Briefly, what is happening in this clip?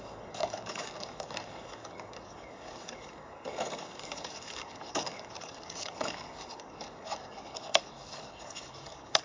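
Tree-shelter sections being pushed and clipped together by hand: irregular sharp clicks and snaps over a steady rustle of handling, a few clicks much louder than the rest.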